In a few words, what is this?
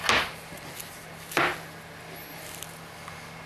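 box on board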